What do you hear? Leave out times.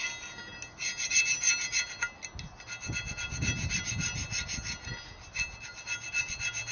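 Sharpened steel putty knife scraping old gasket off a semi truck's axle shaft flange, in rapid repeated strokes with a high squeal from the blade edge.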